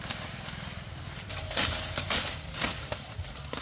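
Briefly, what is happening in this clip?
Sugarcane being cut by hand: scattered sharp snaps and clicks among dry cane leaves.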